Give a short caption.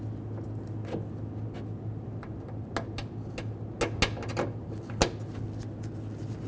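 Plastic push-pin retaining clips being pressed into a plastic radiator cover, with scattered sharp clicks and snaps at irregular intervals over a steady low hum.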